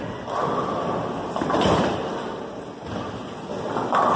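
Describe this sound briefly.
Bowling ball thudding onto the lane and rolling.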